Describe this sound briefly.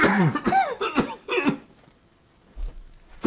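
A man's coughing fit.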